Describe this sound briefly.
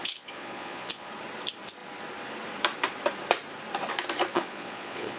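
Steel impact sockets and a chrome extension bar clinking and clicking as they are handled in a metal case.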